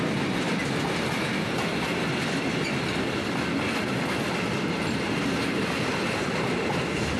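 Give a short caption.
Freight train of bogie tank wagons rolling past, their wheels running steadily on the rails.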